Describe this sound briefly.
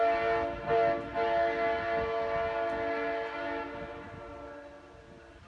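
Nathan Airchime K3HA three-chime locomotive air horn sounding its chord in long blasts.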